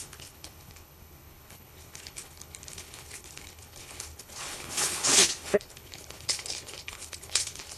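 Laundry rustling as it is pulled off plastic clothes-peg hangers, with the pegs snapping and clicking. The loudest rustle comes about four and a half seconds in and ends with a sharp click, followed by a run of small clicks and rustles.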